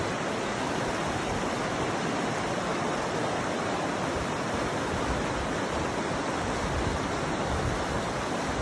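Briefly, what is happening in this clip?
Fast-flowing river rushing steadily over rocks and boulders. Wind buffets the microphone in three short low gusts.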